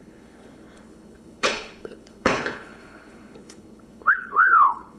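Two sudden rustling knocks as a thick stack of Pokémon trading cards is handled, then a short whistle near the end, two notes each rising and then falling.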